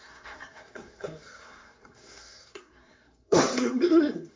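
A woman coughs loudly twice in quick succession, about three seconds in, with the burning heat of the very spicy sauce she is eating as the likely cause.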